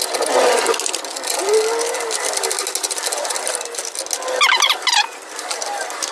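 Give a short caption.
Soft silicone tubing squeaking as it is pulled and pushed through a port in a plastic RC boat hull, with light clicks and rustles of handling.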